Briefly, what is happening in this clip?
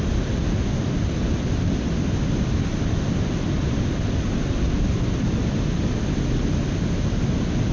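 Steady rushing wind noise on the microphone.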